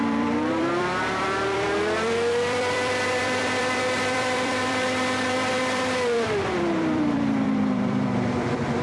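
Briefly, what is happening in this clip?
Diesel airboat engine and propeller running under way.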